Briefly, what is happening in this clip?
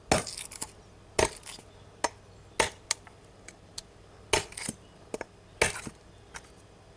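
Large knife chopping into the husk of a green coconut.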